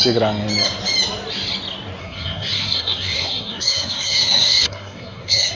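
A roomful of caged parrots, budgies and lovebirds among them, squawking and chattering in many overlapping, high-pitched calls, over a steady low hum.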